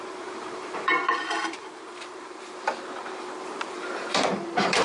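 A spoon and a small glass bowl clinking: one ringing clink about a second in, a light tick later, and a few quick knocks near the end.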